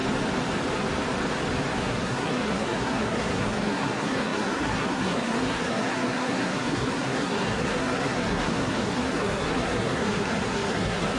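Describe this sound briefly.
Jet airliner engines running at low power: a steady rushing noise with a faint, even hum underneath.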